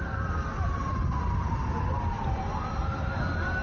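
Siren wailing: one slow fall in pitch lasting about two and a half seconds, then a quick rise back up near the end, over a low rumble.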